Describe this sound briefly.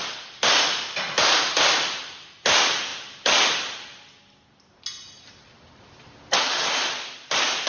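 Handgun fired through a practical-shooting stage: about two dozen sharp shots in quick strings.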